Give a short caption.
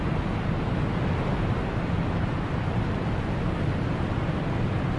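Mountain stream cascading over boulders in a small waterfall: a loud, steady rush of white water.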